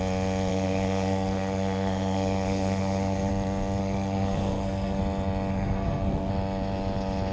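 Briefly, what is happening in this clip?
80cc two-stroke motorized-bicycle engine accelerating away.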